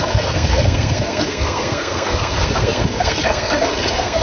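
Water-park ambience: a steady rush of water running down the water slides into the pool, with a low, uneven rumble underneath.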